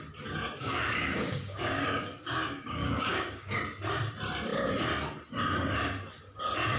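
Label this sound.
pig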